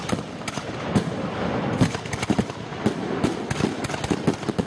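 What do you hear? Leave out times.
Aerial fireworks display: shells bursting and crackling in rapid succession, a dense unbroken run of bangs.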